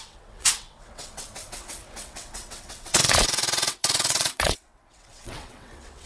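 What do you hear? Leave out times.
Action Army AAP-01 gas blowback airsoft pistol firing full-auto bursts.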